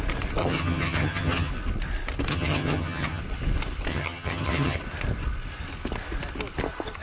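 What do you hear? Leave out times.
Mountain bike ridden over slickrock: wind rumbling on the chest-mounted camera's microphone, with the tyres and bike rattling in quick clicks and knocks over the rock.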